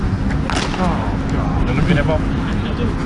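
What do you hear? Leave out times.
Baseballs popping into leather gloves.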